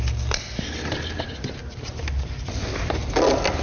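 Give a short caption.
Hands working on a car's coolant hose and radiator: scattered clicks, knocks and rattles of plastic and metal parts, over a low steady hum.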